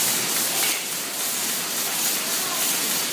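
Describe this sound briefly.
Automatic folder gluer running at production speed, feeding paper French fries box blanks through its belts and rollers: a steady, hissy mechanical clatter with a fast, even rhythm and an occasional sharper click.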